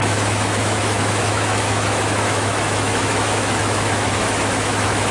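Heavy rain pouring steadily, with a steady low engine hum underneath.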